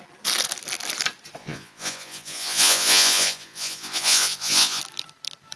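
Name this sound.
plastic bag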